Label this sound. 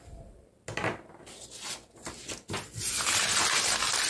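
paper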